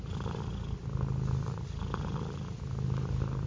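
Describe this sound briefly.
Domestic cat purring while being stroked on the head, a low rhythmic rumble that swells and eases with each breath.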